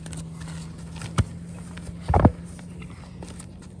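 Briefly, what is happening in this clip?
Walnuts being cracked open on a wooden board.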